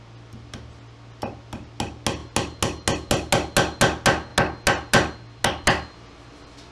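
Small upholstery hammer tacking webbing to an oak chair seat rail: a few light taps, then a quick run of about fifteen sharp strikes at roughly four a second that stops near the end.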